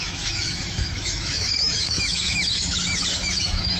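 Small birds chirping faintly in the background: a busy run of short, high chirps through the middle, with a faint steady low hum coming in about halfway.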